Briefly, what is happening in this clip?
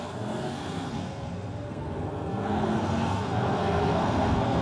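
A Fox-body Ford Mustang and a Subaru Impreza hatchback idling side by side at a drag-strip starting line.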